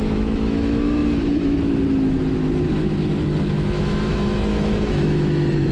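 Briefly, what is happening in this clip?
Aprilia RSV4 Factory's V4 engine under way, its pitch climbing and dropping again and again as the bike accelerates and rolls off, over a steady rushing noise.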